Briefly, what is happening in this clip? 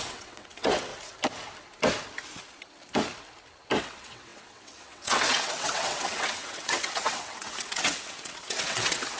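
Machete chopping into a fallen tree trunk.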